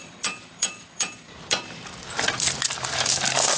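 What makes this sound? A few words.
hammer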